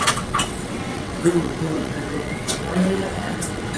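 A quick cluster of clicks as the button on a desktop computer tower is pressed to reboot it, followed by a couple of faint isolated ticks.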